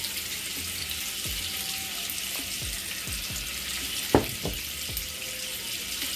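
Kielbasa slices sizzling in oil in a skillet: a steady frying hiss. A few brief low sounds and one sharp knock about four and a half seconds in break through it.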